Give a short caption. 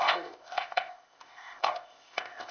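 Hard plastic clicking and tapping, several sharp clicks scattered through, as a plastic card case or package is handled and worked at, over background voices.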